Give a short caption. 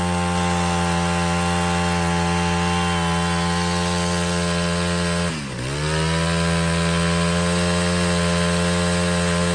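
Honda GX25 brush cutter's small four-stroke engine running at a steady speed, very smooth and quiet.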